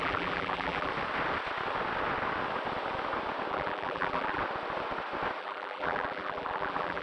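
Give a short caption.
Airflow rushing over the onboard camera microphone of a Multiplex Heron sailplane in flight, with crackling buffeting that comes and goes. Under it runs a faint steady hum from the electric motor and folding propeller running at part throttle.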